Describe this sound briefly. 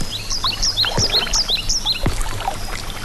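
Outdoor ambience: birds chirping in three bursts of short repeated notes, over soft lapping water and scattered light knocks.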